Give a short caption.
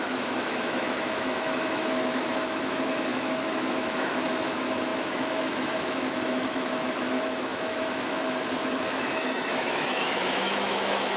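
Mazak Integrex 200SY CNC turning and milling centre running through a machining cycle: a steady loud whir with a low hum and a high whine.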